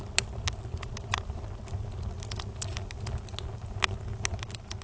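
Wood fire burning, with frequent sharp, irregular crackles and pops over a steady low rumble.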